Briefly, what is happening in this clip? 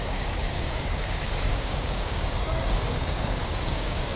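Heavy rain pouring down onto a flooded street, a steady, even hiss of downpour on standing water.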